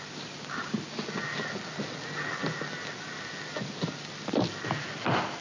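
Footsteps approaching on an outdoor path: faint scattered scuffs, then two sharper steps near the end.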